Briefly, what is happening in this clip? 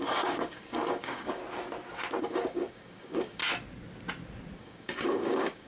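Irregular rustling and scratching handling noises in short bursts.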